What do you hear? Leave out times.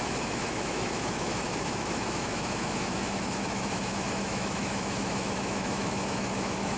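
Picanol OptiMax-i rapier weaving looms running at production speed: a loud, steady, dense mechanical noise from the machines in a weaving room.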